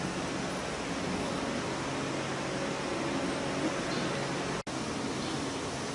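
Steady hissing background noise with a faint low hum. It drops out for an instant about four and a half seconds in.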